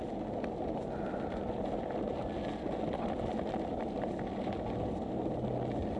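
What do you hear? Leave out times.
Steady low rumbling wind and road noise on a moving bicycle ride, loud and even.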